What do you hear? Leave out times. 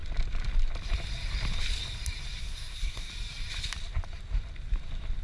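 YT Capra mountain bike riding a dirt forest singletrack, heard from a camera mounted on the bike: a steady low rumble and rattle from the tyres and frame over the rough trail, with wind on the microphone. A high buzzing comes and goes in several stretches, and a few sharp ticks stand out.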